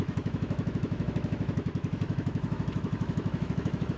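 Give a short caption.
Small engine of a motorized outrigger boat running steadily under way, with a fast, even firing rhythm.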